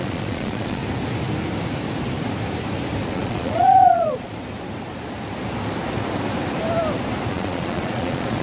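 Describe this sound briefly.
Steady rushing of a waterfall.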